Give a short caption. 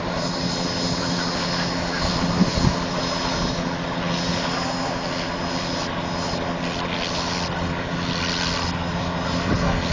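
OH-58 Kiowa light helicopter running on the ground with its rotor turning: a steady turbine whine over the even beat of the rotor, holding at a ground idle before lift-off.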